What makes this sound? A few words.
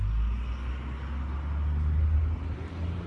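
vehicle engine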